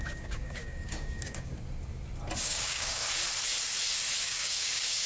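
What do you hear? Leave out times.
A few light taps of a spotting tool on the gown's fabric.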